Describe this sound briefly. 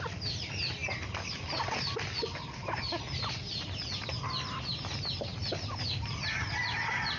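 Small backyard flock of chickens clucking as they feed, with a few short calls.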